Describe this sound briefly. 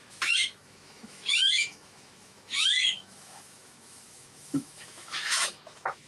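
A small bird calling over and over: short, high chirps, several falling in pitch, about ten of them with irregular gaps.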